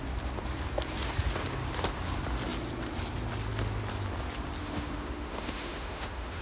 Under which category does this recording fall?
Sound effects > Natural elements and explosions